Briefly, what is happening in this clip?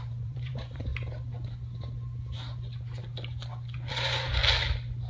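Potbellied pig chewing and crunching food nosed out of a treat-dispensing ball, with small clicks and scrapes, over a steady low hum.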